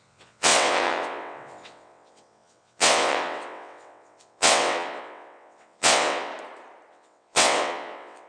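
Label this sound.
pistol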